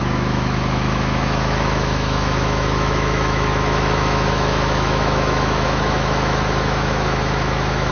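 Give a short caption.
Craftsman YS4500 lawn tractor's Briggs & Stratton Intek 24 hp overhead-valve V-twin running steadily.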